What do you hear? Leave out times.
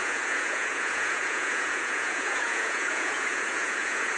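Swollen Kosi River floodwater rushing past in a steady, unbroken rush of noise.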